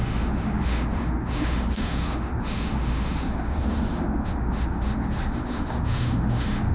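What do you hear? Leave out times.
Copic marker stroked again and again across Strathmore Bristol paper, a soft dry scratching rub with each of many short, irregular strokes.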